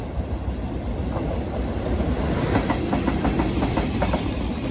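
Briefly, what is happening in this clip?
Container freight train passing through a station. The sound builds as the locomotive approaches.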